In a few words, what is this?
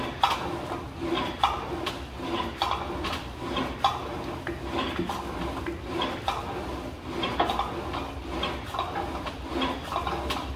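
exercise machine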